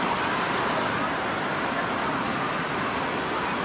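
Steady rushing noise of an indoor water park: running water and splashing in a large echoing hall.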